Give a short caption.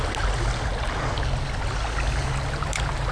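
A small creek's flowing water makes a steady noise over a low rumble.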